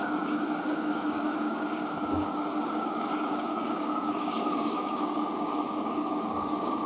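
A steady machine hum and hiss with a high whine that sinks slightly in pitch, under a few light scrapes of a metal spatula in an iron kadai.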